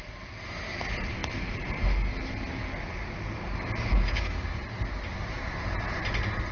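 Tram running as it pulls away from a stop, heard from inside the car: a steady low rumble of motors and wheels on the rails, with two heavier thumps about two and four seconds in.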